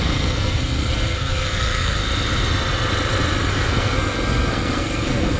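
Honda XR250 Tornado's single-cylinder engine running steadily while the motorcycle is ridden along the highway, with wind rushing over the microphone.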